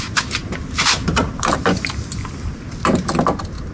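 Irregular sharp metallic clicks and taps of a Torx screwdriver bit against a door-panel screw and the surrounding plastic trim, with a bunch near the middle and another near the end, as a T20 bit is tried in a screw a size too large for it.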